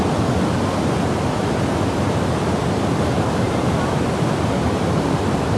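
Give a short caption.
Low waterfall pouring over a bedrock step into a pool: a steady, even rush of falling water, fullest in the low and middle range, with no breaks or changes.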